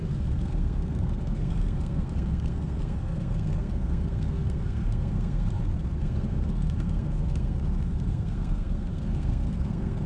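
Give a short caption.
A car driving on a wet road in the rain: a steady, unbroken rumble of tyres and engine.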